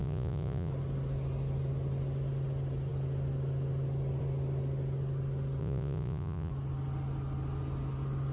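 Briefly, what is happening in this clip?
Robinson R44 helicopter's engine and rotors running with a loud, steady drone, heard from inside the cabin as it comes in low and sets down at the heliport.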